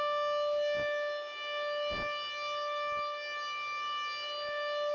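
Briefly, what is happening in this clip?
HOR Super Sirex dual-horn rotating storm siren sounding a steady Alert tone, getting louder and softer as the horns turn.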